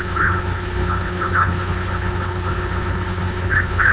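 Steady electrical mains hum under thin, squawky snatches of Japanese dialogue: a line at the start, a few syllables about one and a half seconds in, and a louder exclamation near the end.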